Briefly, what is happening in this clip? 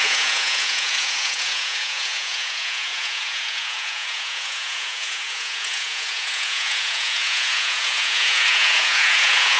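Märklin model train coaches running past on the track: a steady rushing clatter of small metal wheels on rail.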